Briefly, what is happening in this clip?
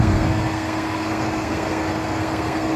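DAF LF45 refuse truck running while its hydraulics raise the rear bin lift: a steady engine hum with a steady whine.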